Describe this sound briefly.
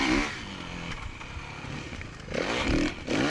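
Dirt bike engine revving up and easing off again and again as it is ridden hard around a motocross track, picked up by a chest-mounted camera with wind noise over the microphone.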